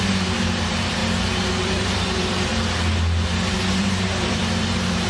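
A car engine running steadily with a low drone, swelling briefly about three seconds in.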